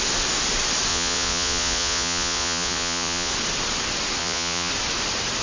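Steady hiss of rain falling on woodland, even throughout, with no single drops, birds or other events standing out.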